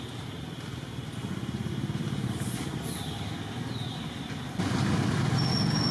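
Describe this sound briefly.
Outdoor background of a steady low rumble like distant traffic, with a few short, high, falling calls.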